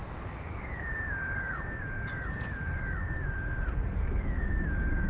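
A repeating high tone that steps down in pitch, sounding about every three quarters of a second from about a second in, over a low rumble that grows louder.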